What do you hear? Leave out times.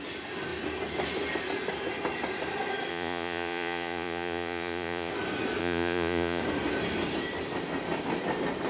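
Freight train rolling past: a steady rumble of steel wheels on rail with clickety-clack over the joints and high, thin wheel squeals coming and going.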